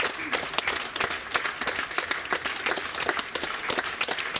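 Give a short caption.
Audience applauding: dense, continuous clapping of many hands at a steady level.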